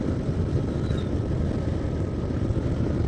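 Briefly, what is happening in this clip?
Steady rush of wind on the microphone of a moving motorcycle, with the bike's road noise underneath.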